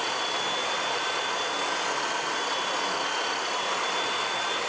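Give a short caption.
Handheld electric sander starting with a rising whine.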